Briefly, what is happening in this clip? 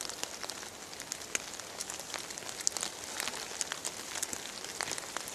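Light spring drizzle: faint, irregular pattering of raindrops on leaves and gear over a soft hiss.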